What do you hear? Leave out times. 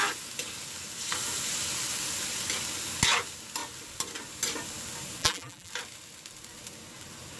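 Diced pork sautéing in hot oil in an aluminium wok, a steady sizzle, while a spatula stirs it and knocks sharply against the metal several times.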